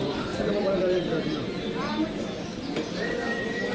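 Indistinct voices in a busy room, not close to the microphone, with a short rising chirp about two seconds in and a thin steady high tone starting about three seconds in.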